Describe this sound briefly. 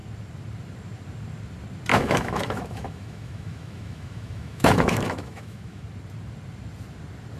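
Chopping blows into wood.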